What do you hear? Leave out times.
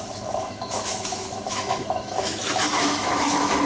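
Tap water running and splashing into a stainless steel sink as a clear acrylic protein skimmer tube is rinsed under it.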